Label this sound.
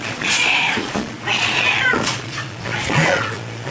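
cat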